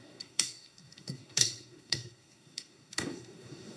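Light clicks and ticks of a Hot Wheels 5 Alarm toy fire truck (plastic body, metal base) being handled in the fingers, its plastic ladder being worked: five or six sharp ticks, spaced irregularly. About three seconds in comes a duller knock as the truck is set down on the mat.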